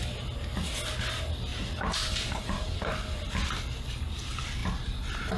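A few faint clicks and light taps as fingertips press a small replacement speaker into a 3D-printed plastic adapter ring, over a steady low hum. The sharpest clicks come about two and three seconds in.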